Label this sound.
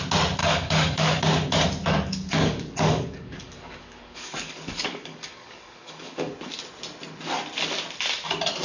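angle grinder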